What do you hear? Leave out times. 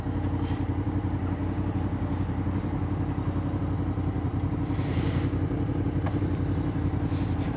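Motorcycle engine running steadily at low revs.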